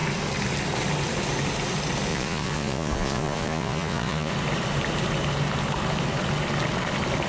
Boil water
The water boil in the pot.